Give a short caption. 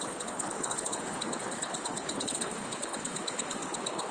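Powered paraglider's two-stroke paramotor engine running steadily, a fast even buzz.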